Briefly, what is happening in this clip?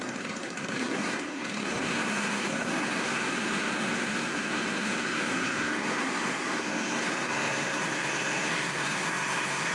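Small 25cc Homelite two-stroke string-trimmer engine running on a friction-drive bicycle, its roller spinning the raised rear wheel.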